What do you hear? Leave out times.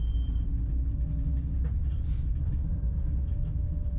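PESA Swing 122NbT low-floor tram running, heard from the driver's cab: a steady low rumble with a humming motor tone.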